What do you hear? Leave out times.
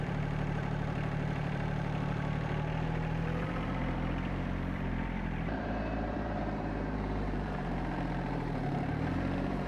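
RK compact tractor's diesel engine running steadily.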